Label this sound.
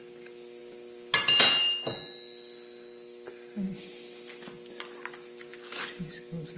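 mains hum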